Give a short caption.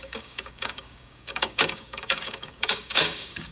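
Irregular metallic clicks and taps as a steel lock faceplate is handled and set against the edge of a mortise lock body.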